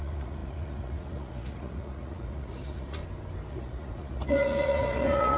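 Hermle-movement grandfather clock starting its chime on the hour: about four and a half seconds in, several ringing chime notes sound and hang on. Before that there is only a low steady rumble, close breathing and a few faint clicks.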